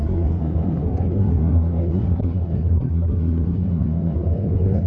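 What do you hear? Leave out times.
Enviro400 double-decker bus heard from inside the passenger saloon: the diesel engine and drivetrain hum steadily, the pitch falling and rising several times as the bus slows and picks up speed.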